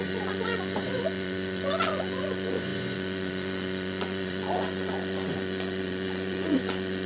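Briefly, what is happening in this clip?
A steady low machine hum, with faint indistinct voices murmuring underneath.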